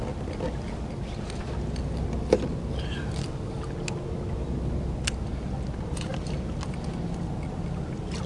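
Steady low hum of a kayak sitting on the water, with scattered small clicks and knocks from fishing gear being handled. One sharper click comes about two and a half seconds in.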